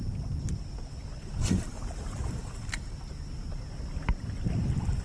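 Wind rumbling on the microphone in an open canoe on a creek, with a few sharp knocks and clicks about a second apart as fishing gear moves against the boat. A faint steady high whine runs underneath.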